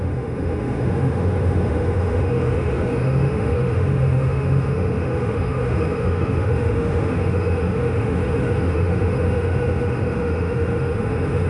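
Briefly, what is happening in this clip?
Drilling rig floor machinery running steadily while casing is run, a loud constant drone with a steady hum.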